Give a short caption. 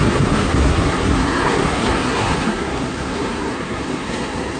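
Sea surf.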